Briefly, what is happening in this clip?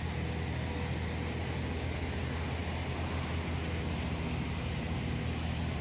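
Diesel power units of self-propelled modular transporters carrying a steel truss railroad bridge span, running with a steady low drone.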